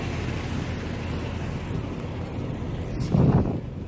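Steady low rumble of an idling delivery truck mixed with wind on the microphone, with a louder low whoosh near the end.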